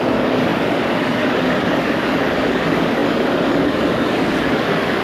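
Desktop computer's cooling fans running with a steady whir while the PC boots.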